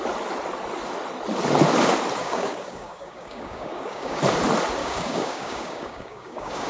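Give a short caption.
Small waves washing onto a sandy beach.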